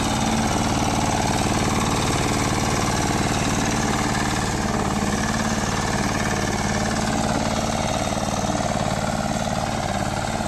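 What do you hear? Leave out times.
Two-wheel tractor (patpat) engine running steadily close by while pulling a loaded wood trailer through mud, its pitch wavering slightly.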